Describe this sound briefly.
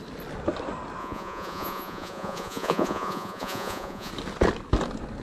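Cube Stereo Hybrid 140 TM electric mountain bike ridden over a rough dirt and stone singletrack: steady tyre noise on the dirt, with frequent knocks and rattles from the bike as it goes over bumps and rocks.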